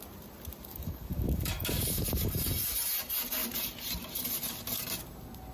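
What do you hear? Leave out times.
A perforated metal pizza peel scrapes and rasps across the oven's baking stone in a run of rough strokes as it is pushed under a cooked pizza and drawn out.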